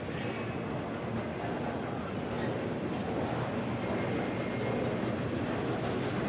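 Freight train boxcars rolling past close by, their steel wheels running steadily over the rails. The sound grows slightly louder toward the end.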